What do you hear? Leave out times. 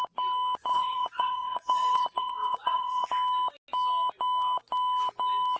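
Honeywell 6270 alarm keypad beeping its exit-delay countdown after being armed in Away mode.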